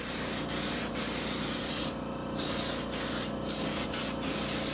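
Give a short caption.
Compressed-air spray gun laying on Raptor bed-liner coating: a loud, steady hiss of air and spray, broken by a few short pauses when the trigger is let off.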